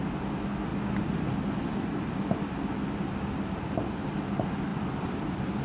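Dry-erase marker writing on a whiteboard: faint scratching strokes with a few light taps of the tip, over a steady low hum.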